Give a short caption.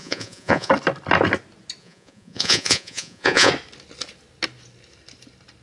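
Clear packing tape pulled off its roll and torn in about six short bursts.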